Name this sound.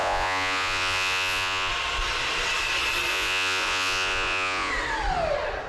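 blower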